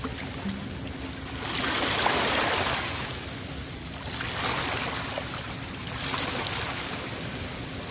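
Ocean surf: waves washing in and drawing back, the hiss swelling and ebbing about every two to three seconds.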